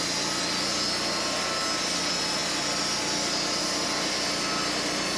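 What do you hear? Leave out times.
Wood-Mizer LT portable band sawmill running steadily, its engine-driven band blade sawing through a red oak log.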